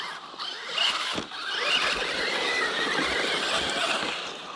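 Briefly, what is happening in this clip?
Traxxas Slash 4x4 RC truck driving hard on a dirt track, heard from on board: its electric motor and gears whine, rising and falling in pitch with the throttle, over a hiss of tyres on loose dirt.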